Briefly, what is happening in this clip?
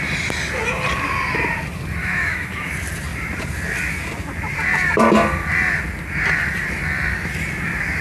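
Crows cawing again and again.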